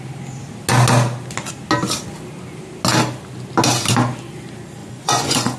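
A metal spoon and wooden spatula tossing fried noodles in a stainless steel pot, clinking and scraping against its sides in five short bursts about a second apart.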